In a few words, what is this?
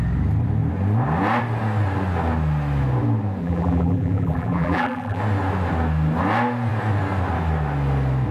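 car engine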